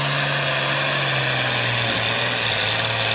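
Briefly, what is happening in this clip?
Turbocharged International Harvester tractor diesel at full throttle, pulling a sled.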